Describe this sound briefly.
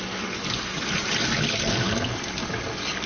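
Kitchen faucet running into a stainless steel sink, the water pouring down the drain to flush the drain line after its grease blockage was cleared.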